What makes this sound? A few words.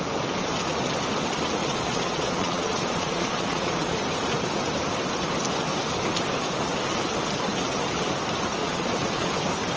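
rain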